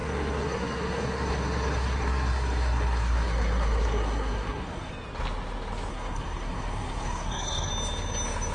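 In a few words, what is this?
truck engine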